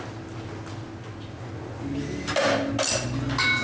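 Small motor in a homemade alarm clock running briefly, then two sharp clacks about half a second apart and a short clink as the alarm time is reached and the mechanism pushes the wooden puzzle up out of the housing.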